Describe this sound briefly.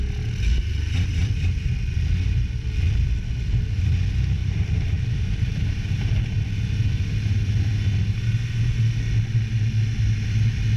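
Snowmobile engine running steadily while riding.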